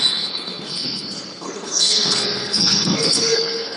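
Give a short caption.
Basketball shoes squeaking on a gym floor during play: a string of short high squeals.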